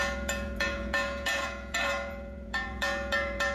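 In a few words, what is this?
chipping hammer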